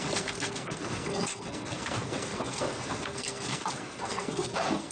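Office objects and furniture rattling and knocking in irregular clatters during earthquake shaking, under a faint low tone repeating roughly once a second.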